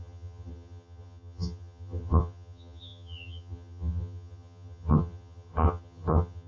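Dull wooden knocks from hand work on the boards of a plank outhouse: one about two and a half seconds in, then four in quick succession near the end, roughly two a second. A faint bird chirp sounds between them.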